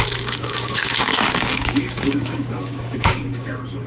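Foil wrapper of a Topps baseball card pack being torn open and crinkled, a dense crackling for about two and a half seconds that then dies away. A single sharp click comes a little after three seconds in.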